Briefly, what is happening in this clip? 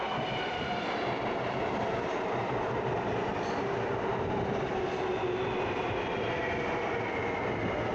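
An R143 subway train pulls into the station and brakes to a stop.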